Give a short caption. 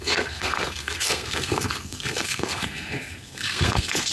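A small dog moving and sniffing right up against the phone on a blanket, with irregular short clicks and rustles.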